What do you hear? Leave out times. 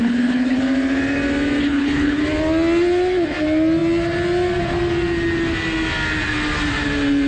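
A 2016 BMW S1000RR's inline-four engine pulling hard on track.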